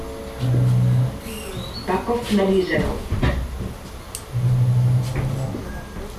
Bakov nad Jizerou train station recorded from a train.
Czech Republic